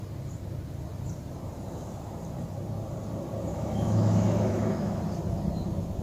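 A vehicle passing on a nearby road: a low sound that swells about three and a half seconds in and then fades, over a faint steady background hum.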